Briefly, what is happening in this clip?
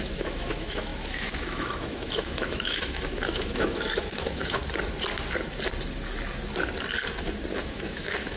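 Close-miked chewing and biting of steamed snake meat, with many irregular sharp clicks and no pauses of any length.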